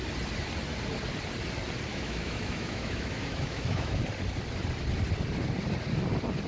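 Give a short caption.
Wind blowing across an open ship deck, a steady rushing hiss.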